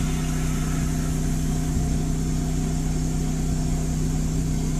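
Air compressor running steadily while air hisses through the hose into a tubed ATV tire, inflating it to seat the bead on the rim.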